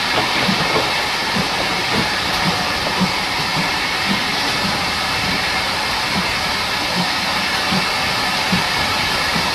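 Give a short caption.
Steam train: a steady hissing rush of steam and running noise with light, irregular low knocks throughout.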